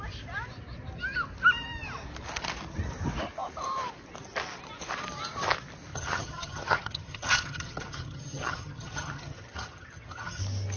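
Footsteps crunching over dry leaves, twigs and brush, a step about every half second through the middle, with faint distant voices and a low rumble on the microphone.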